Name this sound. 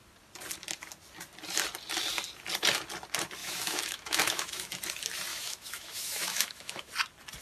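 record sleeve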